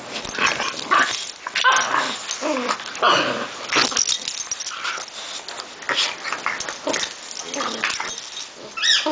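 English bulldog puppy and chocolate Labrador puppy play-wrestling, with irregular short yips and whimpers over scuffling. The loudest burst comes about one and a half seconds in, and a high whine rises and falls near the end.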